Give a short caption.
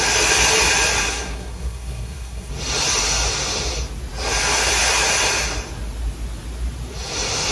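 A woman breathing slowly and deeply, faint: about five breaths, each a short soft inhale followed almost at once by a longer exhale.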